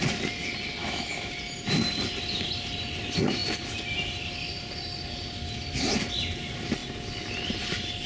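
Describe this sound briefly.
Camouflage fabric ground blind being collapsed and packed up.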